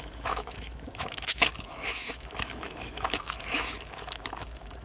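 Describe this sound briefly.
Slurping and chewing of mouthfuls of Carbo Buldak (creamy carbonara-style fire noodle) stir-fried ramen, a dense run of short wet slurps and mouth noises.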